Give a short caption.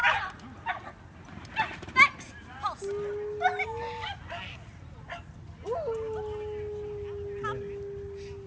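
A dog whining in three long, steady, high whines, with sharp yips and barks in between.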